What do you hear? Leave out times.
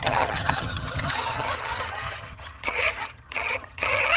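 Radio-controlled scale Mitsubishi Pajero off-road truck's motor and gears whining, the pitch rising and falling with the throttle as it crawls over rough ground, with scattered clicks and a few low thumps.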